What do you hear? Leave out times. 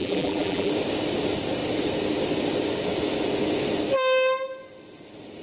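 Myanmar Railways DF1200-class diesel locomotive running at a standstill.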